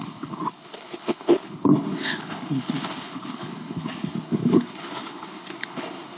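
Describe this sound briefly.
Handling noises at a lectern microphone as a book is picked up and opened: faint rustles and soft knocks.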